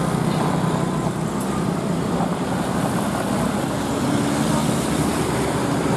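Diesel engine of a Volvo FMX heavy-haul truck running steadily as it moves slowly pulling a heavy trailer, mixed with motor scooters passing close by.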